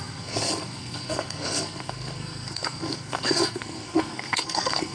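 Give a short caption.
Close-up chewing and lip-smacking of raw river prawn: irregular wet smacks and sharp crunchy clicks, some louder than others, repeating throughout.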